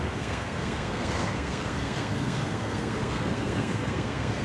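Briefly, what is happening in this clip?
Double-stack intermodal well cars of a freight train rolling past: a steady, loud noise of steel wheels running on the rails.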